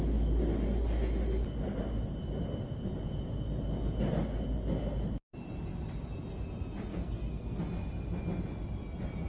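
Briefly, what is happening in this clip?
RapidKL LRT train heard from inside the carriage: a steady running rumble with the whine of its electric traction motors rising in pitch as it gathers speed. After a cut there is a louder, deeper rumble as another train runs past alongside.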